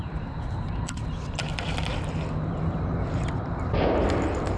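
A shirt sleeve brushing against the camera microphone about four seconds in, a loud scuffing thump that fades quickly. Before it, a few sharp clicks a little after one second over a steady low hum.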